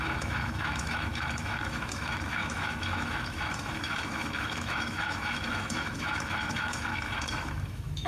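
Peanuts being stirred with chopsticks in a dry wok over a low gas flame, rattling and scraping against the pan as a dense run of small clicks. The stirring stops shortly before the end, with one sharp click.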